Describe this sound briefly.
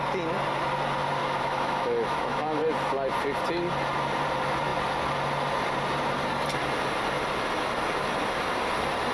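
Flight-deck noise of a Boeing 727-200 in its initial climb after takeoff: a steady, loud rush of airflow and engine noise at climb power, with a constant high hum running through it.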